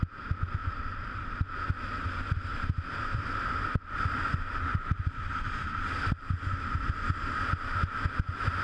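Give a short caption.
Wind rushing over a GoPro action camera's microphone during a fast downhill ski run: a loud, low buffeting rumble with a steady high tone on top, broken by many brief dropouts.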